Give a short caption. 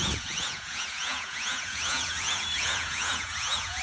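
Toy RC car drifting on asphalt.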